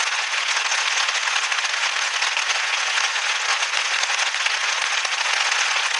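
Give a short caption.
Heavy rain falling steadily, a dense, even patter of countless drops.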